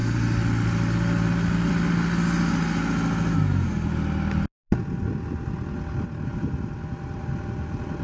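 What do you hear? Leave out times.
John Deere 6320's 4.5 L four-cylinder turbo diesel idling steadily.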